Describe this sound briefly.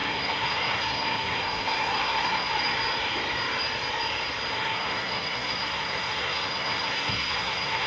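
Eurofighter Typhoon's twin EJ200 turbofan engines at taxi power: a steady jet whine over a rushing noise, growing gradually louder as the jet taxis closer.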